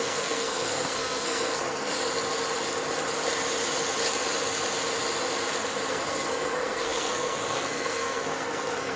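Carrot halwa frying in ghee in a pan while being roasted, a steady low sizzle with a faint steady hum underneath.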